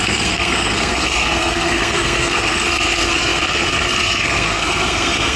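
Small motors and gearboxes of radio-controlled construction models running, a steady mechanical whine and drone.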